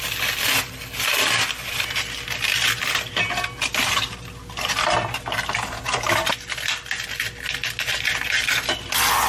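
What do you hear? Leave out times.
Cabbage leaves being torn off a head and handled at a stainless steel sink: crisp cracks, snaps and crinkles with splashing water.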